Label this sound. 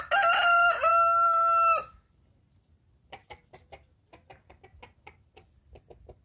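chicken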